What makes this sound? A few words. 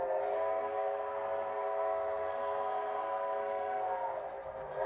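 steam whistle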